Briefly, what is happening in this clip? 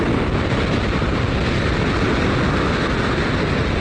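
Freefall wind rushing over the skydiver's camera microphone, a loud, even roar with a few sharp buffets.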